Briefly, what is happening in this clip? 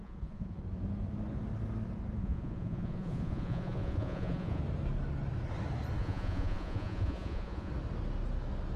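A semi tractor hauling a tanker B-train passes close by, its diesel engine running and its many tires and trailer axles rumbling loudly on the road.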